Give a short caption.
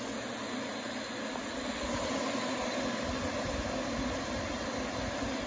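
Dyson DC25 ball upright vacuum running and being pushed across a hardwood floor, with a steady motor whine and rushing airflow.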